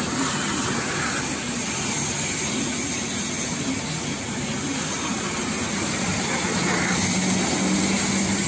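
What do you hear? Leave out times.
Steady hiss of water spraying in a car wash bay, heard from inside a car, with a faint low hum underneath.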